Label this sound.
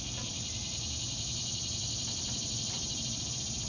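insects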